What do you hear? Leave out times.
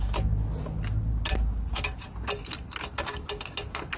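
Irregular sharp metallic clicks and clinks of a compression-tester hose fitting being pushed and worked onto the adapter threaded into a diesel engine's glow plug hole.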